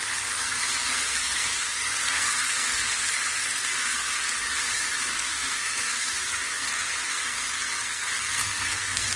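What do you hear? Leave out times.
Diced tomato, onion and green pepper sizzling in oil in a non-stick frying pan, stirred with a silicone spatula.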